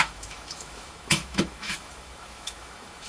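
Small plastic and metal parts of a toy robot kit clicking and tapping as they are handled and fitted together: a sharp click just after the start, a pair of clicks about one and a half seconds in, then a few fainter ticks.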